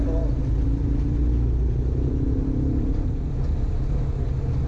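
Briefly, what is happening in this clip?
Motorcycle tricycle's engine running steadily, heard from inside the sidecar cab with road rumble. Short voice-like calls rise above it a few times.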